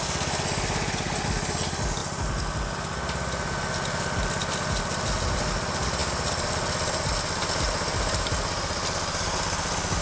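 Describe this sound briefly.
FFC-15 disk mill grinding dried corn kernels, driven by a small petrol engine running steadily at speed.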